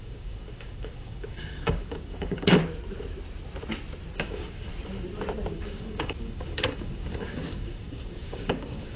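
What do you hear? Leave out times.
Scattered light clicks and taps of a screwdriver and bolts being handled and fitted on motorcycle bodywork.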